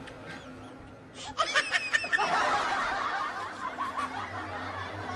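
A group of people laughing together: a few quiet snickers, then many voices breaking into laughter about one and a half seconds in and carrying on.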